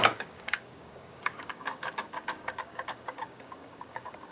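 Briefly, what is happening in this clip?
A short clatter of sharp knocks and rattles.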